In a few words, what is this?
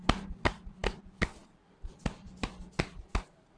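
hands patting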